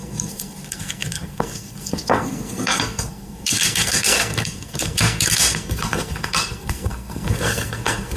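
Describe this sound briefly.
A DC watt meter's blue metal case being fitted back together by hand: irregular clicks, clinks and short scrapes as the cover plate and case parts are handled and pressed into place.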